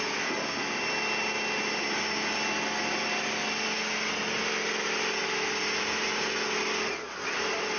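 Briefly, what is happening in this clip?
Electric pressure washer running steadily, its motor and pump humming under the hiss of the spray.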